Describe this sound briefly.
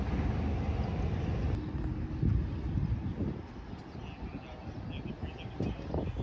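Outdoor ambience: an uneven low rumble of traffic and wind on the microphone, swelling and easing, with a few faint knocks.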